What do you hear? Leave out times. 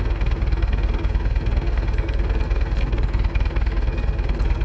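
UTB Universal 650 tractor's four-cylinder diesel engine idling steadily.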